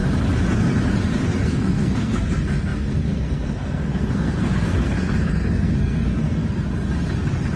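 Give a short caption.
Freight cars of a passing mixed freight train rolling by close at hand: the loud, steady rumble of steel wheels on the rails.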